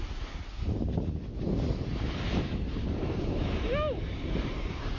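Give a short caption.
Wind rushing over the microphone of a camera carried while snowboarding downhill, along with the board's edges scraping over packed snow.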